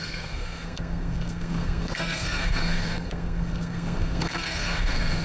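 Baitcasting reel working through a cast: three short whirs from the spool and several sharp clicks about a second apart, over water lapping around the wading angler.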